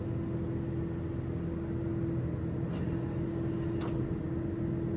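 Tractor engine running steadily with a constant hum, powering the hydraulics as the Pöttinger Torro 5100 forage wagon's knives swing back into the chamber. Two sharp clicks, about a second apart, a little past halfway.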